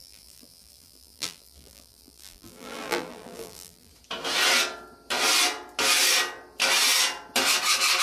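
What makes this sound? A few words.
griddle scraper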